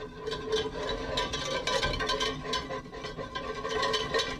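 Wire whisk scraping and clattering against a stainless steel pot in quick strokes, about three or four a second, the pot ringing faintly under it, as flour is worked into melted butter to start a roux.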